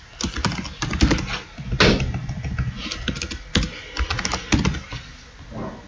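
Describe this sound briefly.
Typing on a computer keyboard.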